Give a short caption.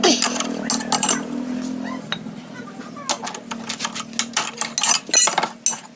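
Metal hand tools clinking and tapping on a Yamaha Jupiter Z engine as its intake and covers are unbolted for teardown.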